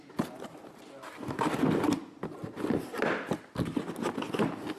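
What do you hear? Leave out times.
Cardboard shipping case being opened and handled: rustling, scraping and knocking of cardboard flaps and boxes.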